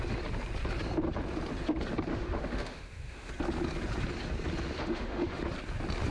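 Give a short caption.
Wind rushing over a point-of-view camera's microphone, mixed with the tyre and trail noise of a mountain bike (a mullet-setup Propain Spindrift) descending dirt singletrack at speed. The steady noise dips briefly a few times.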